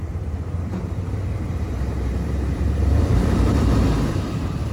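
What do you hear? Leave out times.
Chevrolet OBS W/T 1500 pickup engine running, revved up and let back down several times.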